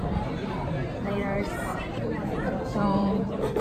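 Indistinct chatter of several voices in a busy restaurant dining room.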